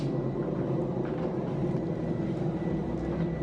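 Steady, loud mechanical drone with a thin, high, held whine above it and a couple of short knocks, the kind of machinery noise heard around an airliner during boarding.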